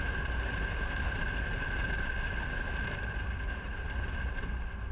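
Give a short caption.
Motorcycle engine running while riding, with wind rushing over the microphone.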